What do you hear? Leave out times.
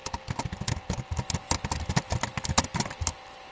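Typing on a computer keyboard in quick, irregular spells with short pauses between them, over a faint steady electrical hum.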